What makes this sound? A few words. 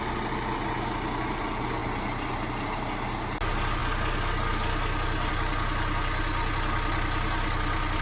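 fire engine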